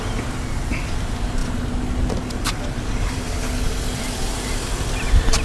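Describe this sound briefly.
Toyota 1JZ-GE 2.5-litre inline-six engine idling steadily, with a couple of light clicks.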